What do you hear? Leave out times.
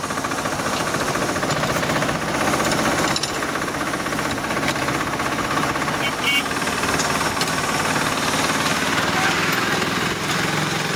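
Small engine of a ride-on miniature railway train running steadily as it pulls the train along, with a rattling, knocking vibration from the cars on the track.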